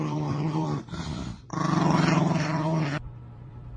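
Small dog growling in two long, steady grumbles of even pitch as it nibbles a treat from fingers: a contented 'nom nom' eating growl. The second grumble stops about three seconds in.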